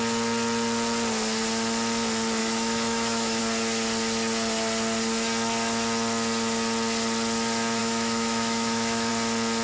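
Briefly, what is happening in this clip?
Homelite 25 cc two-stroke gasoline engine, converted for radio-control model aircraft, running at a high, steady speed while driving an 18x6 propeller.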